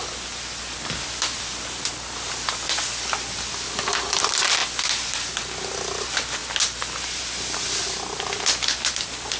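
A domestic cat purring in short spells while it begs for dried bonito flakes. Scattered sharp clicks run through, with a loud crinkling of a plastic snack bag about four and a half seconds in.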